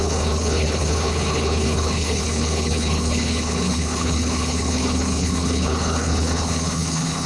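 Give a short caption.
CNC-converted mini mill cutting a contour in quarter-inch steel plate under flood coolant: a steady motor hum, with the whine of the table's feed drives gliding up and down in pitch as the table moves.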